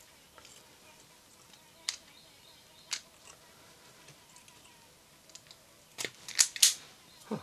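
Kaiweets self-adjusting automatic wire stripper clicking as it clamps a wire and pulls the insulation off. There are two single clicks, then a quick cluster of sharp snaps about two-thirds of the way in, and a short falling squeak near the end.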